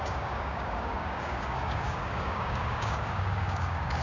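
Steady rustling and scuffing of brush and dry leaves as someone scrambles up a steep, overgrown embankment, with a low rumble and a few faint knocks from the phone being jostled.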